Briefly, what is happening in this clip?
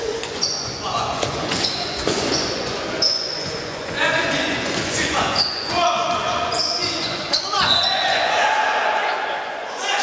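A futsal ball being kicked and bouncing on a wooden sports-hall floor, echoing in the large hall, with short high squeaks scattered through. Players call out throughout.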